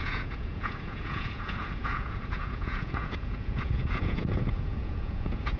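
Steady engine and road rumble heard inside a moving car's cabin, with one sharp thump about four and a half seconds in.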